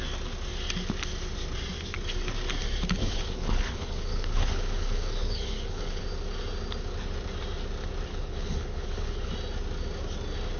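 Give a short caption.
Iveco Urbanway 12 city bus idling at a standstill: a steady low engine hum.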